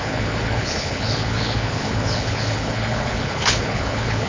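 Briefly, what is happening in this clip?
Footsteps and rustling of someone walking away through bamboo and dry leaf litter.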